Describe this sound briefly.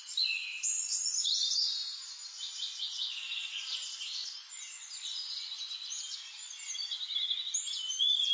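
Woodland birdsong: many birds chirping and trilling in high, quick phrases.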